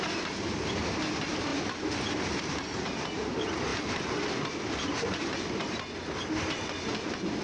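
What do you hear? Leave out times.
Freight train's tank cars and covered hopper cars rolling past close by: a steady rumble of steel wheels on the rails with constant clattering clicks.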